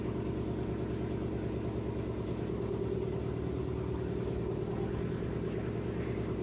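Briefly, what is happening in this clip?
A faint, steady low hum runs throughout.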